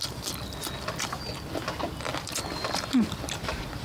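Eating sounds: wet lip smacks, sucking and chewing clicks as people eat sticky chili-glazed chicken wings with their fingers. A short low falling sound about three seconds in is the loudest moment.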